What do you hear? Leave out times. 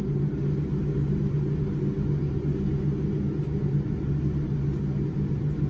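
Cabin noise of a Boeing 787-9 taxiing: a steady low hum and rumble from its Rolls-Royce Trent 1000 engines at taxi power, heard from inside the cabin.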